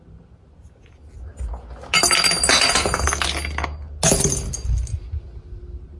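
A hand grenade clattering and rattling as it falls down a pipe inside a concrete wall, then a second, shorter clatter about four and a half seconds in as it tumbles out onto gravel.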